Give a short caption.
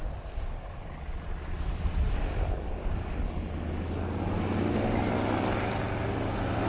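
Piston radial engine and propeller of a small agricultural plane, running with a low throb.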